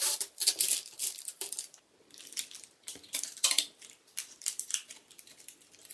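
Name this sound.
anti-static bag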